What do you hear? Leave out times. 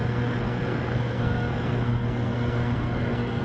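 Finwing Sabre RC airplane's electric motor and propeller running at a steady throttle, heard from a camera mounted on the plane: a constant hum with overtones over steady wind rush.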